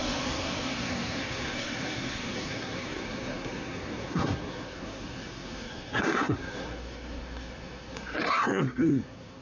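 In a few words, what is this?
stream, cough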